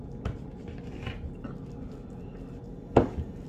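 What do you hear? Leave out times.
Hands handling food on a paper plate.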